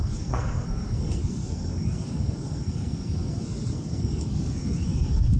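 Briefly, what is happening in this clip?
Outdoor ambience: a steady high insect drone over an uneven low rumble.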